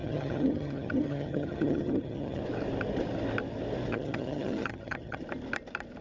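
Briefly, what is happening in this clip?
Enduro dirt bike engine revving up and down with quick throttle changes.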